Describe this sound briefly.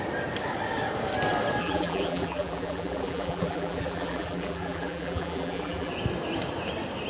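Insects buzzing steadily in a fast, even pulse.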